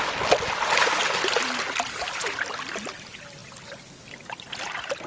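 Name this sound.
water splashing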